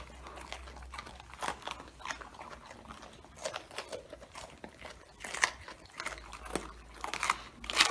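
Two golden retrievers, an adult and a puppy, chewing raw green bell peppers: irregular, crisp crunches as they bite into the peppers.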